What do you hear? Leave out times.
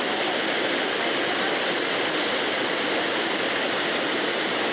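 Steady rush of muddy, storm-swollen river water churning and foaming along a bank of flood debris.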